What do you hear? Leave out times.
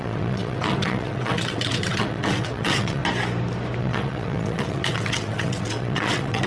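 Steel spatulas chopping and scraping a partly frozen ice cream mixture on a stainless steel cold plate, with sharp metal-on-metal taps of the blades against the plate.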